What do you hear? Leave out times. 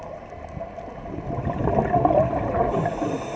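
Scuba diver breathing through a regulator.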